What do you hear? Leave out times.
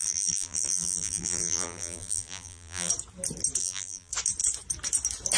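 A dog's collar tags jingling and blankets rustling as the dog noses and paws at the bedding.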